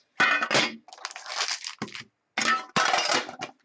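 Crinkling and crackling of packaging as a trading-card box is opened and its foil-wrapped pack is taken out, in three loud bursts with a few small clicks between them.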